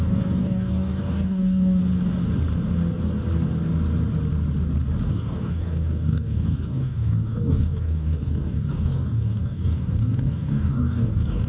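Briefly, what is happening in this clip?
Rally car's engine running at speed, heard from inside the cabin over road and tyre noise. The engine note holds fairly steady through a long stretch.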